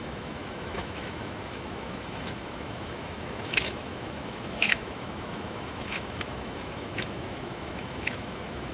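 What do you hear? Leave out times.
Eastern Hermann's tortoise biting and tearing crisp leafy greens: irregular sharp crunching snaps.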